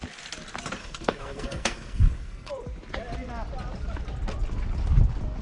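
Mountain bike rolling off down a dirt forest trail, heard from a helmet camera: scattered rattling clicks and a low tyre-and-wind rumble that starts about two seconds in and grows louder as speed picks up.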